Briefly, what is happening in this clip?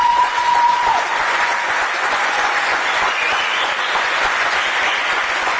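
Audience applauding steadily.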